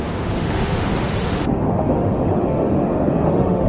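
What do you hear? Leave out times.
Steady rushing water of a rocky creek running over small rapids.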